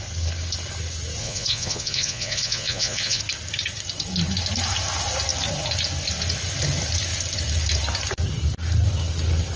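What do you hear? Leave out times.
Battered pieces of food frying in hot oil in a steel wok.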